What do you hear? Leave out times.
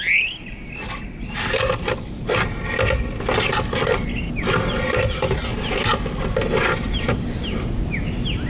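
Small birds chirping in short calls, with many irregular sharp clicks and light taps throughout.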